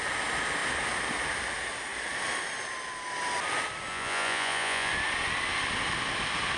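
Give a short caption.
Model airplane's motor and propeller heard from an onboard camera: a steady whine over a rushing noise.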